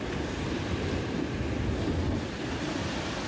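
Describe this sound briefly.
Irish Sea waves breaking and washing up a concrete slipway in a steady surging wash, with wind rumbling on the microphone.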